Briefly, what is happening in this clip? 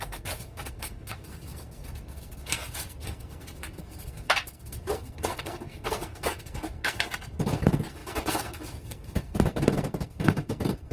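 Hand tiling work on a mortar bed: steel trowels scraping and slapping wet cement mortar, with scattered knocks and taps as tiles are set down and tapped into place.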